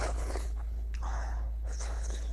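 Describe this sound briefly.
Close-miked biting and chewing of a large piece of sticky rice: soft, wet mouth sounds in irregular bursts, over a steady low hum.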